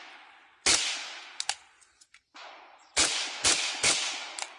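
AK-pattern rifle being fired from the shoulder: a single shot about a second in, then three quick shots about half a second apart, each ending in a fading echo.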